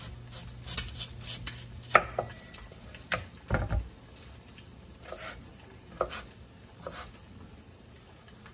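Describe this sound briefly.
Knife cutting vegetables on a wooden cutting board: scattered knocks.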